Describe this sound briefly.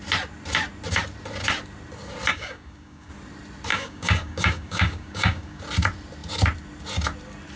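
Kitchen knife dicing a peeled potato into small cubes on a wooden cutting board.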